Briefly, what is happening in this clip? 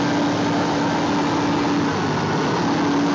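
Diesel engine of a three-axle all-terrain mobile crane working hard as it drives through deep mud.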